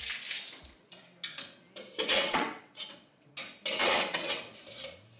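Steel pots, lids and utensils clattering and clinking against each other and the cooktop grate in several separate bursts, after a brief hiss at the start.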